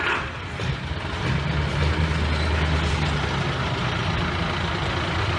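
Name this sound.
truck engine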